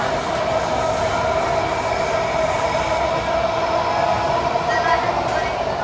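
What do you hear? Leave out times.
Interior running noise of a Kawasaki–CRRC Sifang CT251 metro train in motion, heard from inside a passenger car.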